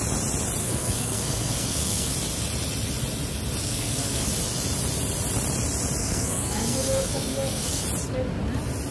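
Sandpaper held by hand against a wooden rolling pin spinning on a lathe: a steady hiss over the lathe's low running sound, easing a little about eight seconds in.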